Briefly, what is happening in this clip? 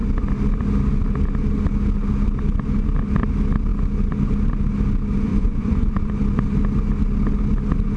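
Supercharged Rotax 4-TEC engine of a 2008 Sea-Doo RXT personal watercraft running at a steady cruising throttle: a constant drone with a strong steady hum.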